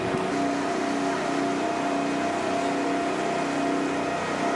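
A small passenger boat's engine running steadily at sea: a constant drone with a few steady hum tones over a steady rushing noise.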